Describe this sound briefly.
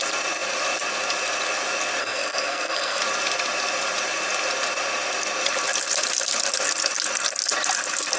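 Kitchen faucet running into a stainless steel sink while hands are washed under the stream.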